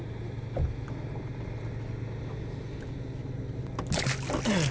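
Bass boat's bow-mounted electric trolling motor humming steadily. A short, louder noisy burst comes about four and a half seconds in.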